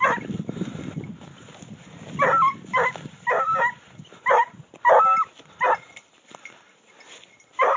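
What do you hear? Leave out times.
Trailing hound giving tongue on the scent of wild boar: short, repeated baying barks in clusters of three to six.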